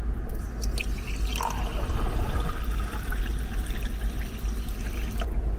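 Liquid poured from a plastic bottle into a glass tumbler, splashing and filling the glass, with a few sharp clicks near the start; the pour stops abruptly near the end.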